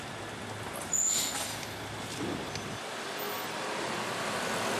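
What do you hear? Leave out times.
City street traffic.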